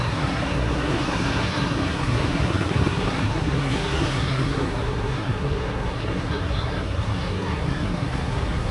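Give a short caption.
Street traffic, mostly motorbikes and scooters running past.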